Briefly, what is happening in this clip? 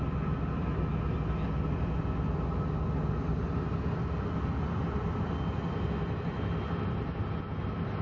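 Boat engine running steadily under way, with water and wind noise.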